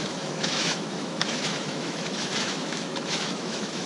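Dry fallen leaves rustling as a wooden digging stick sweeps them aside, in a series of short, uneven strokes about two a second.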